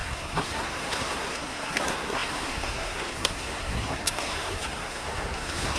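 Steady outdoor rushing noise with a low rumble, broken by a few faint sharp clicks.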